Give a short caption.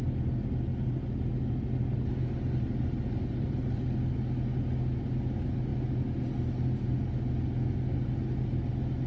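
Empty coal hopper cars of a freight train rolling past with a steady rumble, under a constant low hum.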